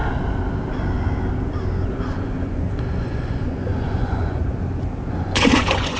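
A small largemouth bass is thrown back into the water and lands with one short splash about five and a half seconds in, over a steady background rumble.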